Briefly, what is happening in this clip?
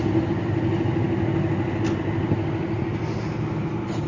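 Pressure washer running steadily.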